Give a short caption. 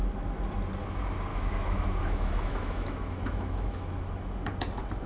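Typing on a computer keyboard: scattered single keystrokes and clicks over a steady low hum.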